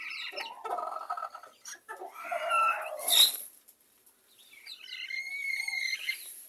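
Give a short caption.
Bantam chickens clucking and cackling in bouts.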